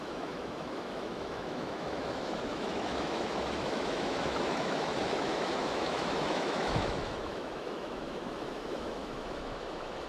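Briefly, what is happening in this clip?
Fast river rapids rushing: a steady, even hiss of moving water.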